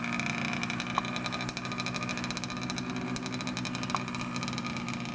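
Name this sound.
motorcycle engine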